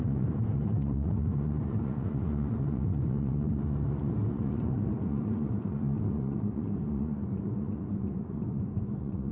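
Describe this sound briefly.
Steady low rumble of a moving car's tyres and engine, heard from inside the cabin.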